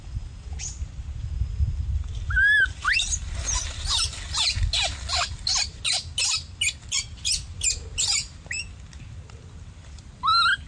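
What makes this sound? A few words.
monkey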